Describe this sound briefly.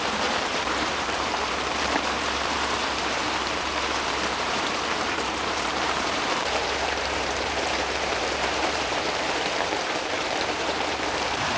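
Heavy rain falling steadily on a one-touch hub tent, heard from inside the tent as a dense, even patter.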